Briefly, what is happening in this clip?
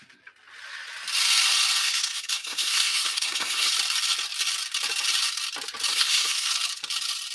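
Whole coffee beans poured into an espresso grinder's hopper.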